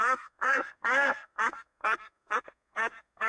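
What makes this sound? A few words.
birds and camel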